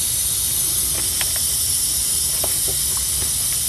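A faint steady hiss with a few light clicks and soft rustles from hands and a rag working at a car's door sill.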